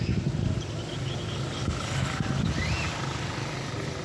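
Outdoor street ambience: a steady low rumble of traffic, with a few short sharp knocks about two seconds in and a faint short chirp near the end.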